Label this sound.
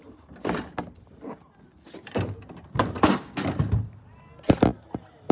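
camera handling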